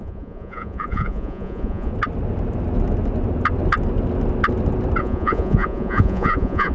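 Turkey pot call worked by hand, imitating a hen: a few sharp clucks, then a run of yelps at about three a second from roughly five seconds in. Under it runs the steady road rumble of a moving pickup's cab.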